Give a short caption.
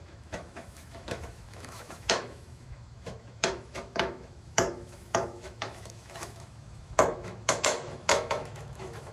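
Hand tin snips cutting through thin copper sheet, a run of crisp metallic snips as the blades bite along a curved line to open an outlet hole in a copper gutter. The snips come singly and in quick runs of several.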